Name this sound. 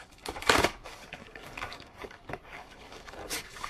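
cardboard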